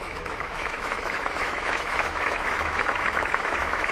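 Crowd applauding, swelling over the first second and then holding steady.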